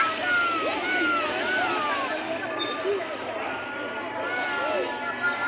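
Chatter of a roadside crowd, with many voices, children's among them, talking and calling over one another, and motorbikes passing close by.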